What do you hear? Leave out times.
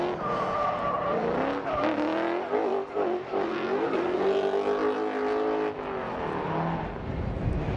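Drift cars at full throttle, engines revving up and down as they slide, with tyres squealing.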